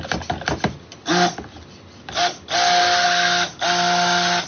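A stick blender is pulsed in cold process soap batter in a plastic pitcher: two brief bursts, then two of about a second each, with a steady motor hum and whirring hiss. Before the pulses, the blender head is stirred by hand and knocks lightly against the pitcher. The pulsing brings the lye and oils to emulsion.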